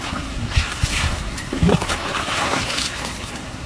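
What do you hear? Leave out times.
Water sloshing and splashing in irregular bursts as a person wades through a shallow muddy stream.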